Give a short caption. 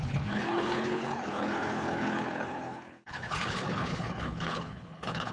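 Chevrolet 502 cubic-inch (8.2 L) big-block V8 running loud and low.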